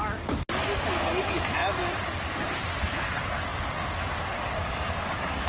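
Steady low wind rumble on a phone microphone, with faint voices talking in the distance now and then. The sound drops out for an instant just under half a second in.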